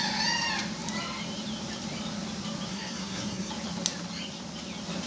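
Chickens clucking in the background, with curving calls strongest in the first second or so, over a steady low hum. A single sharp click about four seconds in.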